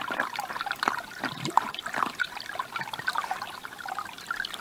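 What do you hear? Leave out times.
Small forest creek trickling and babbling steadily over stones.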